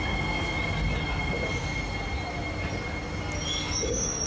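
SMRT C151B metro train heard from inside the car: a low rumble with two steady high-pitched tones over it. About four seconds in there is a short knock, and a higher tone starts just before it.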